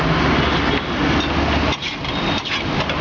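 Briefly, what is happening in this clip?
Motor vehicle engine idling in street traffic.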